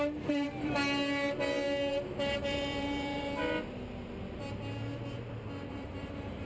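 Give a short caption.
Semi-truck air horns blowing as tractor-trailers pass.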